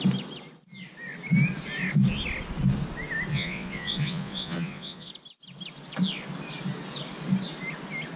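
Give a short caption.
Outdoor ambience of small birds chirping and singing, with many short chirps and calls throughout.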